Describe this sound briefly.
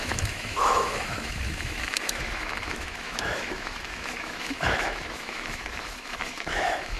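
Mountain bike rolling along a dirt trail.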